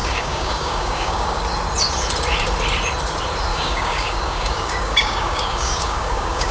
Recorded using Mixpre6 and USI Pro, Blue-tits and Sparrows, maybe a robin or two that seem to gravitate towards a certain bush in the garden. I clipped the microphones onto the bush, and tried to capture not only their calls but also their wingbeats.
Colchester, UK, 25 December 2018